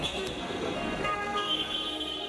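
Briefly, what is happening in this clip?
Road traffic noise with car horns honking several times.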